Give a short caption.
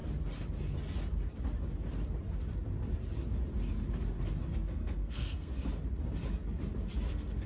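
Narrow-gauge railroad passenger car rolling along the track, heard from on board: a steady low rumble with irregular clicks and clatter from the wheels and rails.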